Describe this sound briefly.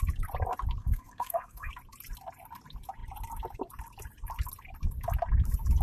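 Small waves lapping and splashing against a wooden boat's hull, with scattered drips and light knocks.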